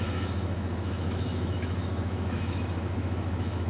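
Steady low machinery drone, the constant hum of an engine running on the barge, with two faint clicks near the end.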